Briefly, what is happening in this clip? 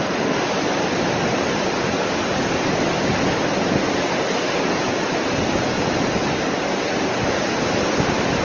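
Mississippi River white-water rapids pouring over a rocky ledge: a steady, unbroken rush of water.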